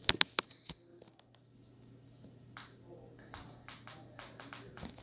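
Four sharp clicks or taps in the first second, then fainter scattered ticks, over a faint steady low hum.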